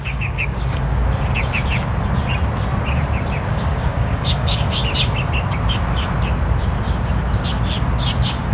Huanhe W. Rd., Banqiao Dist., New Taipei City - Wetlands
Wetland, Bird calls
Rode NT4+Zoom H4n